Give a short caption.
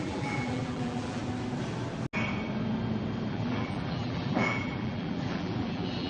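Steady supermarket background noise: a low rumbling hum of the store's ambience around the refrigerated produce cases.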